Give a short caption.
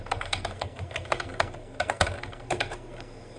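Computer keyboard typing in quick runs of keystrokes.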